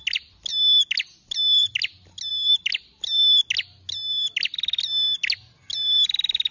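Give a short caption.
Caged prenjak calling without pause.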